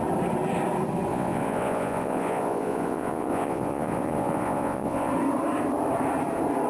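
Snowbirds CT-114 Tutor jets flying over in formation: steady jet engine noise.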